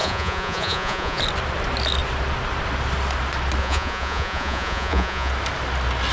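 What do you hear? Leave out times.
Steady low wind rumble on the microphone over the hiss of river water, with scattered light clicks and ticks as a fishing reel is cranked and line is reeled in.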